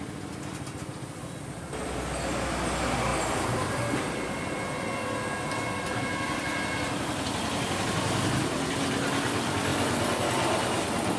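Steady street traffic noise from motor vehicles running close by, growing louder with a low engine rumble about two seconds in.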